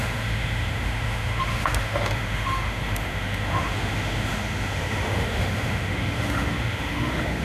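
A low steady rumble, with a few light clicks and rustles as fresh vegetable greens are handled and dropped into a clay hotpot of steaming broth; one sharper click comes about one and a half seconds in.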